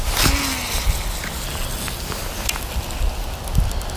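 Baitcasting reel being wound in after a cast, with low rumble of wind and handling on the microphone and a sharp click a little before three seconds in.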